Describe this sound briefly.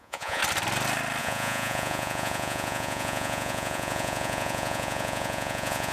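A 6 hp Briggs & Stratton pressure-washer engine pull-started on full choke: a few rattling recoil pulls.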